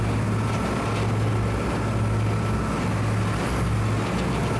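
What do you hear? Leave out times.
Steady low drone of the Japan Coast Guard patrol vessel Mizuki's engines under way, with a thin constant whine above it and a wash of wind and water noise.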